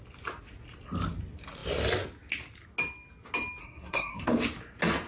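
Metal spoons clinking and scraping against bowls while eating: a string of sharp clicks, a few of which ring briefly around the middle.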